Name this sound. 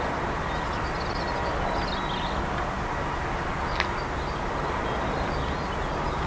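diesel locomotive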